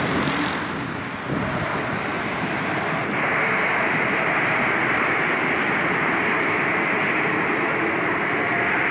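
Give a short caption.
Steady rushing noise of road traffic on a busy multi-lane avenue.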